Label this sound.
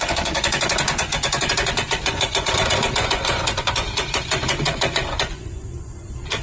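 crank ratchet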